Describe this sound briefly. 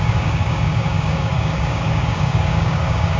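John Deere combine harvester running steadily while harvesting canola: an even, low mechanical rumble with faint steady tones above it.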